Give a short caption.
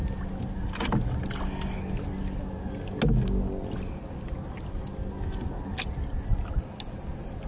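Small fishing boat at sea: a steady low hum under scattered light clicks and handling knocks.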